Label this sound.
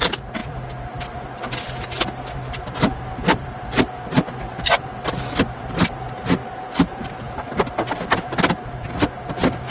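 metal cabinet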